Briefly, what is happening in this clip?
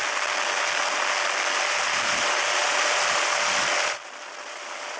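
Steady rushing noise of a helicopter in flight with a constant mid-pitched hum.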